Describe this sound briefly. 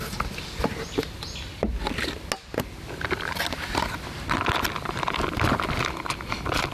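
Close-up food-prep sounds from a stainless steel Sierra cup: sauce poured over a block of tofu and chopped green onions sprinkled on, with many small clicks and taps.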